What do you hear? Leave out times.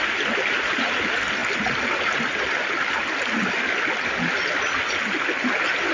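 Fast-flowing floodwater running down a village lane, a steady rushing of water.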